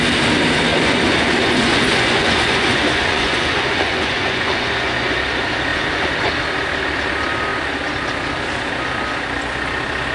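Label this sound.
train and van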